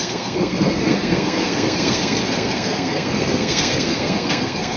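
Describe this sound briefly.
Freight train of tank cars rolling past close by: a steady rumble and clickety-clack of steel wheels on the rails, with a few brief, sharp, high metallic sounds from the wheels.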